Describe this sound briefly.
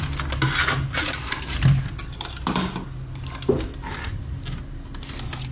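Irregular clicks, knocks and rattles of computer cables and plugs being handled and plugged into the back of a monitor on a wooden desk, over a faint steady hum.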